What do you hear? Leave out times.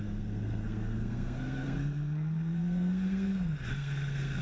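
Suzuki GSX1250FA's 1255 cc inline-four engine running under way.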